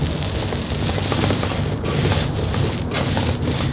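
Small hand roller rubbing back and forth over wet epoxy resin on carbon fiber cloth, a steady wet rubbing with brief breaks as the strokes turn. The roller is spreading the extra resin evenly between carbon fiber layers so the layup lies flat.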